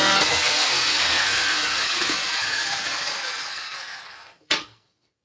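Bosch PST electric jigsaw cutting through reclaimed pallet wood, starting abruptly and then fading away over about four seconds, with a faint whine sliding down in pitch. A few short knocks follow near the end.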